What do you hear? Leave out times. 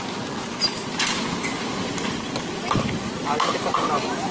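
People's voices talking in the background.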